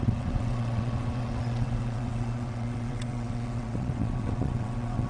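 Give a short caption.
Steady electrical hum of high-voltage switchyard equipment, a low drone with a higher overtone, with gusts of wind buffeting the microphone.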